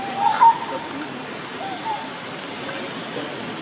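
Outdoor forest ambience with short, chirping animal call notes repeated a few times, the loudest about half a second in, over a thin, high, on-and-off whine.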